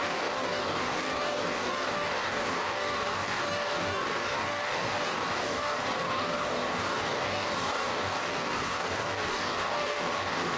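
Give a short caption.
Engine of the tree-felling machinery running steadily, an even, unchanging drone with no revving.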